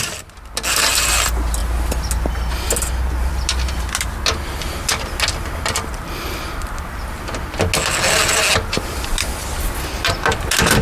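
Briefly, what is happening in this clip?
Bolts being taken out of a hybrid battery pack's metal cover with a ratchet and a cordless drill/driver: many clicks, metallic clinks and rattles of tools and loose bolts, over a steady low rumble.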